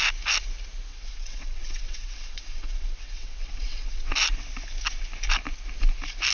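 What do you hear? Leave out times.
Gloves, boots and gear scraping and knocking on rock boulders while climbing through a boulder field: a dozen or so sharp, irregular scrapes, some in quick clusters, over a steady low rumble.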